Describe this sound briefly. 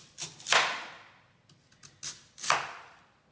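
Kitchen knife slicing through raw lotus root onto a bamboo cutting board.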